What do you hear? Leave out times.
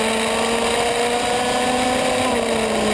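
Yamaha KT100S 100cc single-cylinder two-stroke kart engine at racing speed, heard onboard.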